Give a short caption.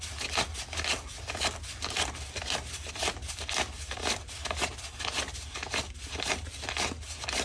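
Paper banknotes counted by hand: a rapid run of crisp rustles and snaps as bill after bill is flicked off the stack. Mixed in are the clicks of plastic calculator keys being pressed.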